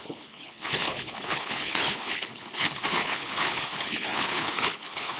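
Clear plastic bag crinkling and rustling continuously as hands unwrap a new fuel level sender from it.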